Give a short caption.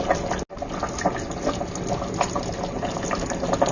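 Potato stew simmering in a steel pot on the stove, its broth bubbling steadily with a crackle of small pops.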